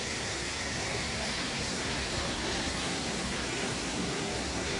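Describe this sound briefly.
Small creek waterfall pouring over a rock ledge into a pool, heard up close: a steady rushing noise of falling water.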